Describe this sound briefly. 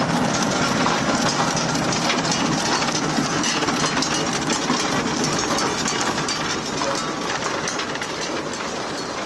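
Steam traction engine on the move: a steady hiss of steam with a rapid metallic clatter from its running gear.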